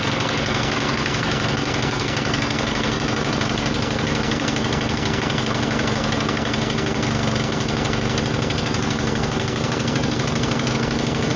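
Single-cylinder four-stroke Tecumseh Vector 6.75 HP engine of a vintage DR trimmer/mower, running steadily. It is burning off oil that the owner suspects got into the cylinder while the machine lay on its back.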